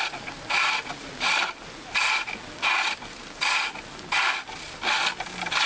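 Spindle gouge cutting into a wooden bat turning back and forth on a foot-powered pole lathe. The gouge cuts only on each downstroke, giving a rhythmic scraping rasp about three times every two seconds, nine strokes in all, with quieter gaps on the upstrokes.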